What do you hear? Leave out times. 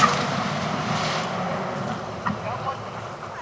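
Toyota GR Yaris rally car's engine pulling away along a gravel stage, its note fading into the distance.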